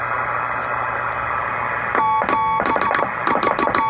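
Heathkit HW-16 transceiver with receiver hiss, then, about two seconds in, Morse code keyed in dits and dahs. It is heard as the rig's monitored CW note off the receiver with full break-in (QSK): a tone near 1 kHz with a sharp click at each key-down and key-up, and a little chirp from its crystal-controlled transmitter.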